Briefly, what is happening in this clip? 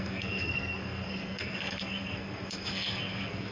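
Light clicks and taps of a metal spoon scooping soft dairy-free spread from a tub and dropping it into a rice-cooker pot, over a low steady hum.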